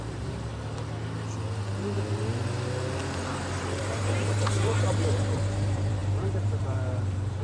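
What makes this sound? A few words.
car engine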